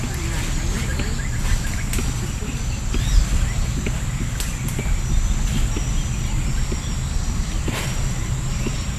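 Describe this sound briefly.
Crickets and other insects chirping in a steady high drone over a low rumble.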